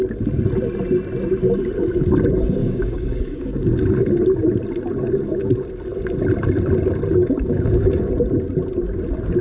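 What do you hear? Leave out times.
Muffled underwater sound of scuba divers' exhaled air bubbles: a steady low gurgling rumble.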